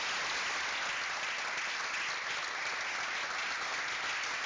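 Audience applauding, a loud, steady clapping of many hands.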